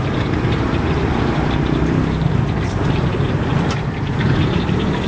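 Motorcycle engines running steadily in street traffic, with two faint clicks about three and four seconds in.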